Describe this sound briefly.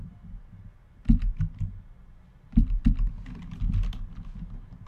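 Typing on a computer keyboard.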